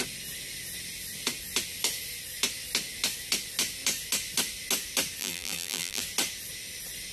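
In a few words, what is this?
clicking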